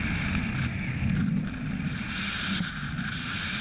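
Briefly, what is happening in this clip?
Wind rushing over a helmet-mounted camera's microphone as a skydiver glides under an open parachute canopy, a loud, steady buffeting rumble.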